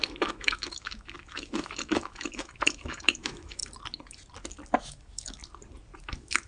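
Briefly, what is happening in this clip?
Close-miked ASMR eating sounds.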